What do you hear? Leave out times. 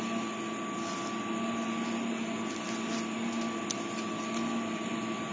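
Steady low electrical or mechanical hum, with several fixed tones, including a high one, over a faint hiss.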